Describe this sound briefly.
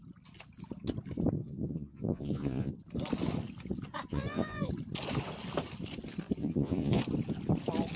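Wind and choppy water washing against the hull of a small wooden outrigger boat at sea, with wind buffeting the microphone.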